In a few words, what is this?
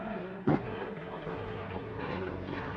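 propeller aircraft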